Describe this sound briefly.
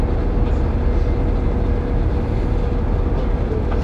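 A train running: a steady low rumble with a steady mid-pitched hum and a few faint light clicks.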